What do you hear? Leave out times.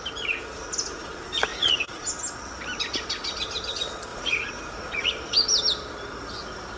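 Chorus of songbirds singing, with many overlapping short chirps, trills and whistled phrases.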